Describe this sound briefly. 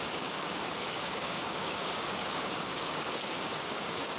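Steady rainfall: an even, unbroken hiss with occasional sharper drop ticks.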